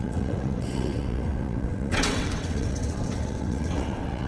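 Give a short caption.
Old KONE traction lift car running in its shaft.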